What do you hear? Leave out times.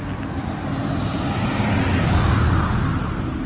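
An aircraft passing overhead.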